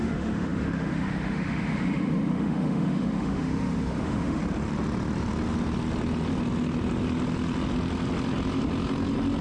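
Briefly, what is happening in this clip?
Go-kart engine running at racing speed, heard from on board the kart, its pitch rising and falling with speed through the corners.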